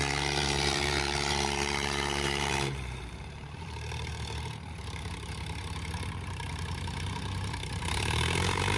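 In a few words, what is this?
tractor engine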